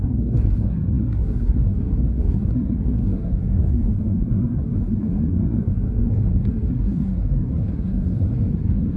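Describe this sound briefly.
Car driving along a city street, heard from inside the cabin: a steady low engine and tyre rumble.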